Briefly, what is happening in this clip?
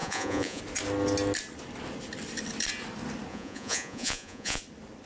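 Stick (arc) welding: the electrode arcing against the steel plate at the foot of a square steel tube, with an irregular crackle and sharp pops.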